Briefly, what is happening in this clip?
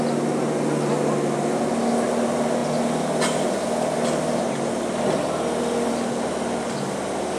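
Bobcat skid steer's engine running steadily as the machine manoeuvres, heard at a distance.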